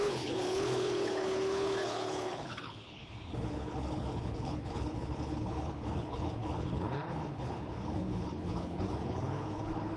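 Turbocharged 5.3-litre LS V8 (LC9) in a drag-raced AMX Javelin held at high revs during a burnout, with the rear street tyres spinning. About three seconds in it comes off the throttle and settles into a loud, pulsing idle as the car rolls forward to stage.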